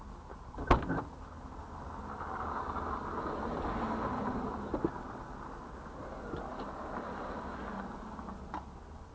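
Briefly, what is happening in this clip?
A car passing close by on a dirt road.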